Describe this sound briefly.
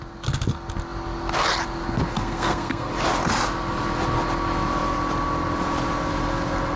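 Pneumatic roofing nailer firing in several quick runs of shots as asphalt shingles are nailed down. A steady machine hum runs underneath for much of the time.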